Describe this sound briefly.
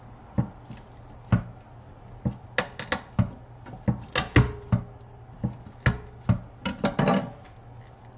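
Kitchen knife knocking on a wooden cutting board while garlic cloves are worked.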